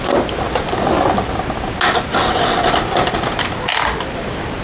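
Yellow box cutter slicing the seal sticker on a small cardboard processor box, with a run of sharp clicks and scrapes as the box is handled and turned over on the table. The loudest clicks come about two and four seconds in.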